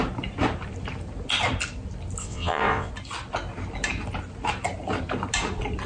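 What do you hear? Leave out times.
A person biting and chewing crunchy hard-shell tacos: crackling crunches of the shell mixed with wet chewing.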